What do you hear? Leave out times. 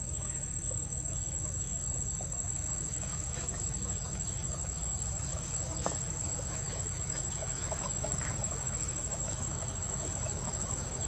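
Forest insects calling.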